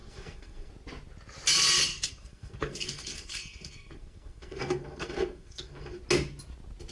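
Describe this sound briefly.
Kitchen objects being handled: clicks, clinks and knocks.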